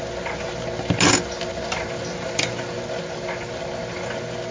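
A sharp plastic click about a second in, with a fainter tick a little later, from a stitch marker being clipped into a crocheted piece; a faint steady hum underneath.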